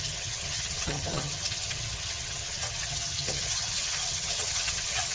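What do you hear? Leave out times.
Chopped onions sizzling in hot coconut oil in a nonstick frying pan while a slotted spatula stirs them. The sizzle is a steady hiss.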